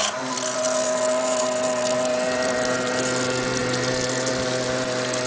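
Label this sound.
sprayer pump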